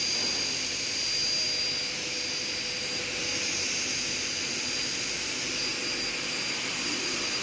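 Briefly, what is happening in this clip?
Steady hiss and hum of workshop machinery.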